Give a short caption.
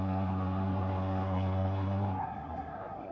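Engine of a large custom-built off-road vehicle running at steady revs.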